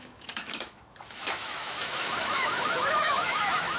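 Car alarm whooping faintly and muffled in the background, with a few sharp clicks in the first second and a half.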